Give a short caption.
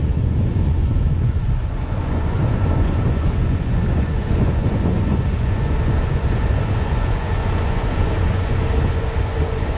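Steady low engine drone of a river motor ship, with several steady tones riding on a low rumble.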